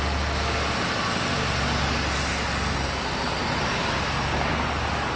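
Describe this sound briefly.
Diesel engines of Wright Gemini 2 double-deck buses on VDL DB300 chassis in street traffic: one bus pulls past close by.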